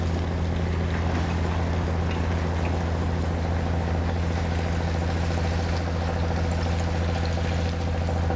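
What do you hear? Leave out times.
Steady drone of a pump engine driving a high-pressure water jet, with the constant rush and splash of the water blasting oyster shell off a barge.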